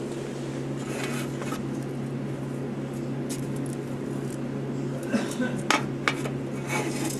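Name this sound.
metal tin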